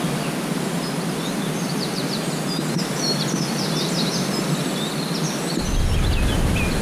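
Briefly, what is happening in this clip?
Songbirds singing and calling in a dawn chorus: many short chirps and trills over a steady hiss.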